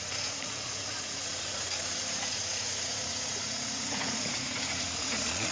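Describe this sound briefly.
Engine of a tube-frame 4x4 trial buggy working as it crawls over stacked skip containers.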